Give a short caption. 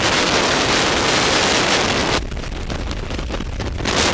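Freefall wind buffeting a helmet-mounted camera's microphone: a loud, steady rushing roar.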